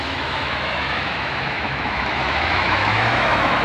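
Road traffic: steady vehicle engine and tyre noise, growing slowly louder toward the end.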